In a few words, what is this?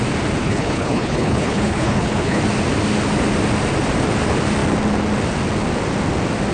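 RC airplane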